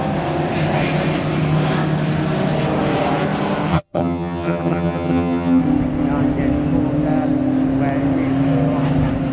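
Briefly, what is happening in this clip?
Engines of several BMW 3 Series (E36) race cars lapping a circuit, their pitch climbing and falling as they accelerate, shift gear and pass.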